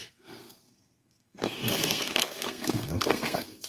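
Dry crinkling and rustling as a clump of static grass fibres is pulled apart by hand and sprinkled onto a model base. A short burst comes at the start, then a longer stretch from about one and a half seconds in.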